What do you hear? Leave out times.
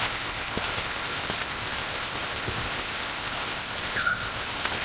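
Steady heavy rain hiss.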